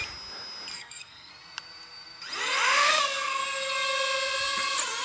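DJI FPV quadcopter's propeller motors spinning up for take-off: about two and a half seconds in, a whine rises in pitch and then holds as a steady high hum.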